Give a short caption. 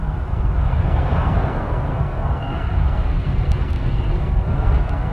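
Wind rushing over the microphone of a camera on a high-altitude balloon payload in flight.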